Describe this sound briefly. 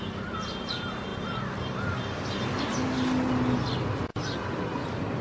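Outdoor ambience of birds calling over a steady noise.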